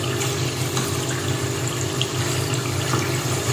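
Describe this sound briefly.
Rice turon rolls deep-frying in hot oil in a pot: a steady sizzle, with a low steady hum underneath.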